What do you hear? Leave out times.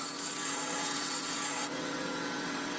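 Steel being ground by power tools.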